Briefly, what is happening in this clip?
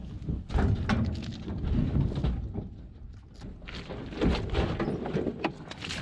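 Large black plastic water tank being shoved and tipped up onto a utility trailer: a series of irregular hollow thumps and scrapes of the tank against the trailer bed.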